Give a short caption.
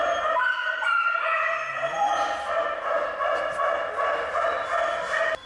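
Dog whining.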